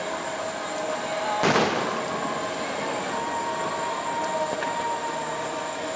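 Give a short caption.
Fireworks display going off: a continuous dense wash of sound.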